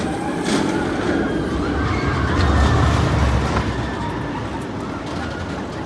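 Steel roller coaster train rumbling along its track overhead, swelling to its loudest about two and a half seconds in and then fading.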